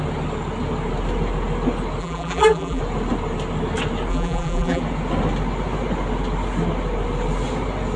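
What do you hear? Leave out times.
Vehicle engine and road noise heard from inside the cab while driving slowly, with a faint steady whine.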